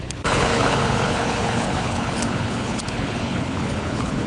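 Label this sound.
traffic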